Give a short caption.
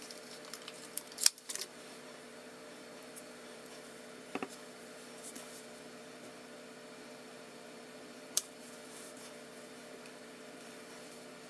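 A few sharp clicks and taps as a clear acrylic stamp block and card stock are handled on a craft mat.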